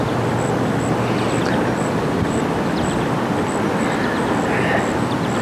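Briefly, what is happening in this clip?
Steady outdoor ambience.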